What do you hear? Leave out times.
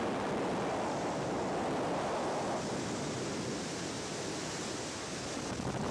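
Freefall wind rushing over the camera's microphone.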